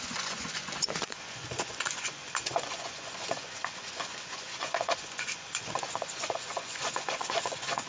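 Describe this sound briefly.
Quick, busy scraping, squeaking and clicking of a grout sponge and rubber grout float wiping and working over marble tile.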